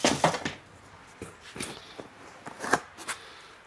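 Hands rummaging through a cardboard shipping box of packed parts: a scatter of light knocks, taps and rustles as the parts and packaging are handled.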